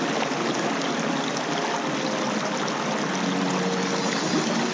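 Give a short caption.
Shallow, rocky mountain stream babbling steadily over stones, heard close to the water's surface.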